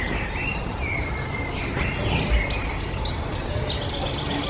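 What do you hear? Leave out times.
Garden birds singing and chirping with many short high calls and trills, over a low steady outdoor background rumble.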